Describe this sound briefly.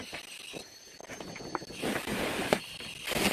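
Leafy branches rustling and twigs snapping, with scattered clicks and knocks.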